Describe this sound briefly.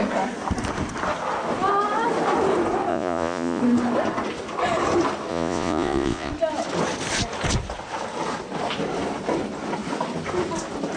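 Indistinct talking from several people, with occasional scuffs and knocks as they scramble over rock in a narrow cave passage.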